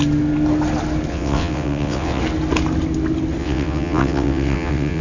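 A boat engine running steadily with a low, even hum, with faint crunching footsteps on gravel.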